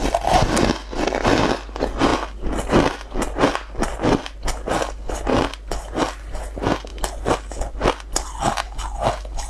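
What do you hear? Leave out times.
Close-miked crunching and chewing of frozen green sweet ice balls.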